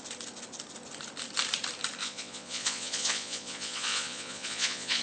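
Crumpled paper under a raw steak crinkling and rustling as seasoning is sprinkled over the meat by hand, giving irregular light crackles.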